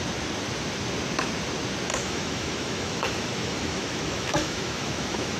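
Four sharp knocks on a wooden stake, unevenly spaced about a second apart, over a steady background hiss.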